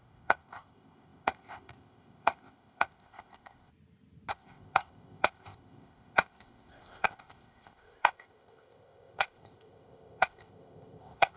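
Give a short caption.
Large knife chopping a snake into pieces on a round wooden chopping block.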